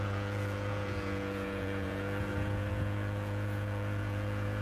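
Tour boat's engine running steadily under way: a constant low drone that holds one even pitch throughout, heard from on board.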